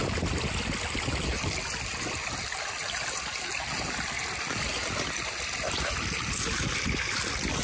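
Shallow spring-fed stream trickling over rocks, with irregular low thumps, heaviest in the first second and near the end.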